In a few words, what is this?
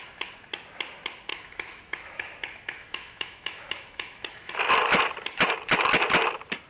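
game gun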